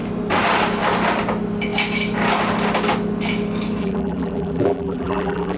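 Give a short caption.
Fixing a drink in a kitchen: a refrigerator door, a drinking glass and bottles handled on the counter, giving a run of clatters, clinks and knocks.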